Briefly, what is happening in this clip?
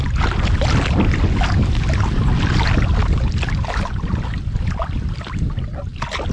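Wind buffeting the microphone with a heavy low rumble, over water splashing as a canoe is paddled into the wind.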